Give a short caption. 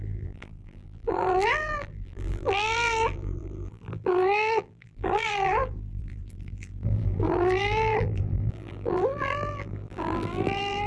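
A cat meowing over and over.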